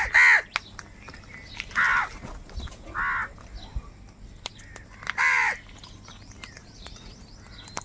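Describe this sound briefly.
House crows cawing.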